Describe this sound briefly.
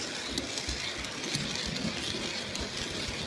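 G scale model train running along plastic track, heard up close from on board: a steady rushing of the wheels on the rails with scattered clicks and a faint electric motor whine.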